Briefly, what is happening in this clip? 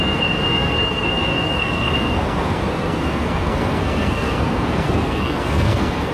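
Metro train running, heard from inside the carriage: a steady rumble and rush of wheels on track.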